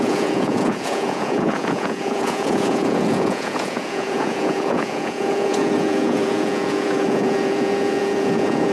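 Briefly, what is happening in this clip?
Caterpillar 340 hydraulic excavator running steadily while its demolition grapple crushes and pulls apart a brick-and-wood house, with frequent irregular cracks of splintering wood and knocks of falling debris over the steady engine note.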